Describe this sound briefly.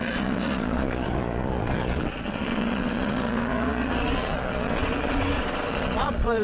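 Dirt bike engine revving up and down through the gears while riding, its pitch repeatedly rising and falling, with another motor running alongside.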